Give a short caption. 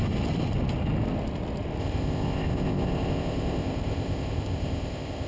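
Wind buffeting the microphone of a camera on a moving recumbent trike.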